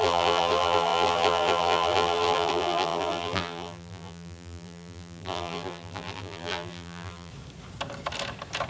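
Electric domestic sewing machine running a straight stitch through denim in one steady run of about four seconds, then stopping abruptly. Softer clicks and rustles follow.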